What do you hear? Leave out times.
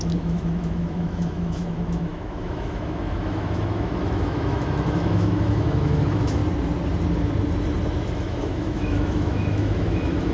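Mercedes-Benz Citaro C2 hybrid city bus standing at a stop.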